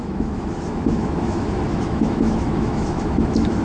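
Marker pen writing on a whiteboard: soft strokes with a few light ticks as the pen moves across the board.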